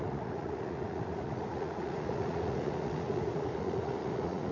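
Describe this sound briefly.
Heavy ocean surf from large storm-driven waves, a steady roar that rises and falls in level as the waves break.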